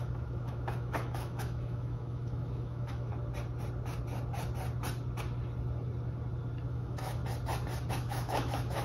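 Paintbrush bristles rubbing across canvas in quick short strokes as acrylic fur is painted, a few strokes a second, with a faster, denser run of strokes in the last couple of seconds.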